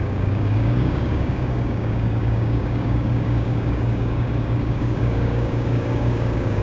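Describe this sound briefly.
A fishing boat's engine running as the boat manoeuvres, a steady low hum.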